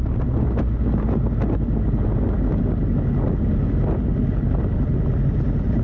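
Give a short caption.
Kawasaki VN750 Vulcan's V-twin engine running steadily under way.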